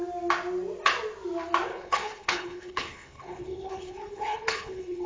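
A child humming a wordless tune in long held notes, broken by about ten sharp, irregularly spaced hand taps.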